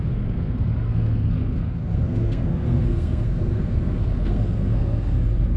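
Steady low rumble of a motor vehicle running.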